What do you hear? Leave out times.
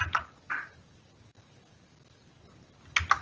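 Computer keyboard typing.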